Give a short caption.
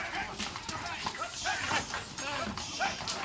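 Voices of handlers and onlookers around a team of harnessed horses, with hooves clopping on brick paving.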